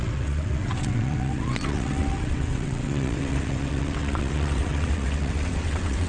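Side-by-side UTV engine running at low speed over a rough dirt trail, its pitch rising a little about three seconds in as the throttle opens, then holding steady.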